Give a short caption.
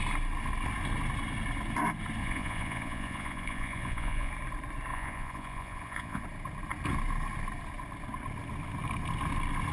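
Harley-Davidson police motorcycle's V-twin engine running at low speed, heard from a camera mounted on the bike, its pitch rising and falling as the throttle is worked.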